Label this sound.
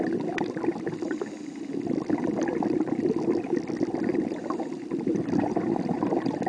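underwater water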